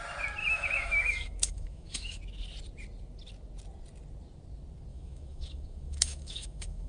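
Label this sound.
pruning shears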